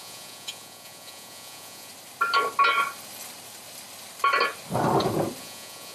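Kitchenware clinking: two short runs of ringing metal or ceramic clinks, then a brief clatter a little after halfway.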